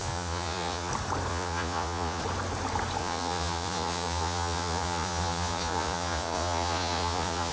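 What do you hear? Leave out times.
Breaded catfish fillets frying in hot oil in an electric deep fryer: steady sizzling and bubbling with fine crackles.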